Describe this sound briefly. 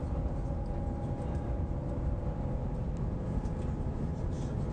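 Steady low rumble and rush of the Shanghai Maglev heard from inside its passenger cabin as the train accelerates at high speed, with a faint steady whine above it.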